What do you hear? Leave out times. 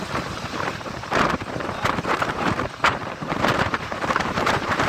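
Wind buffeting a microphone held out of a moving bus window, over the rushing road noise of the bus at speed.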